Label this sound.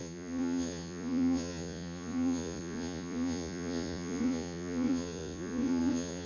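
snowmobile engine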